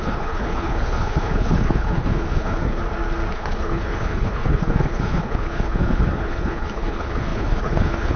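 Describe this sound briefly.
Wind buffeting the microphone of a camera mounted on a moving electric bike, a steady rumbling rush, with a thin hum that fades in and out.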